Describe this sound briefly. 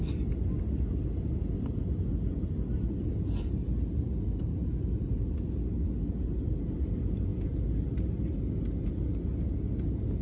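Steady low rumble of an airliner's engines and rushing air heard inside the passenger cabin during the descent to land.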